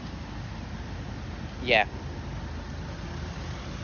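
Steady low rumble of outdoor street background, with a man saying "yeah" once about two seconds in.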